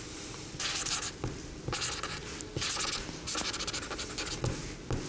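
A pen signing a paper document: a run of short, scratchy strokes of the pen on paper, with a few sharp ticks in between.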